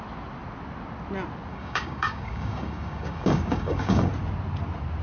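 Grill pedestal pieces knocking and clicking as they are handled and pushed together: two sharp clicks about one and a half seconds in, then heavier clunks around three and a half seconds in.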